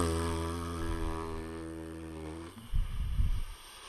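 A man's low, drawn-out closed-mouth hum or groan ("mmm"), fading away over a little under three seconds. Short rustling and breathy noises follow.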